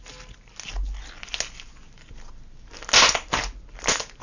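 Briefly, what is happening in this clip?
Hands squishing, folding and stretching a glittery slime mixed with eyeshadow: a run of sticky crackles and pops.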